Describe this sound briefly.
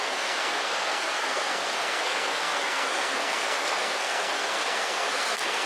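Steady rushing of a mountain trout stream, water running over rocks.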